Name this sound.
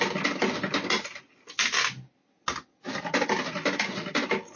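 coin payout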